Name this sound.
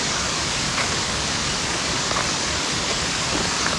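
forest ambience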